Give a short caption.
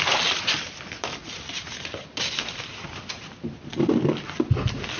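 Scissors cutting through several layers of paper pattern sheets: runs of quick snips with the paper crinkling.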